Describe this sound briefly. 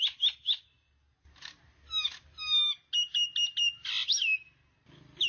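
Common myna calling. It gives bursts of rapid repeated clicking notes and short whistled chirps.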